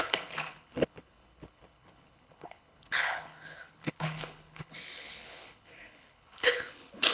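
A person's short breathy, throaty non-speech noises: a few separate bursts, the loudest coming near the end.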